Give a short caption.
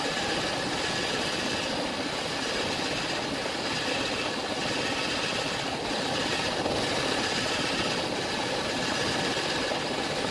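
Bandsaw running steadily, its blade cutting through a thick block of solid wood, with a steady whine over the cutting noise.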